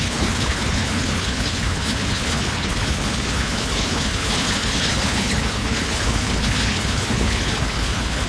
Boriso Nemcovo skveras, Žvėryno sen, Vilnius, Lietuva - Before thunderstorm
The two ponds are separated by a bridge and there are several trees nearby. The ponds are surrounded by residential houses on all sides, a street on one side and a meadow on the other. The meadow is covered with individual deciduous trees.
At the time of recording it was raining lightly, with light winds, thundering at intervals of ~1-1'30min.
Waterfowl with chicks - pochards, mallards, crows, pigeons. Occasional sounds of passing cars, people talking could be heard.
Vilniaus apskritis, Lietuva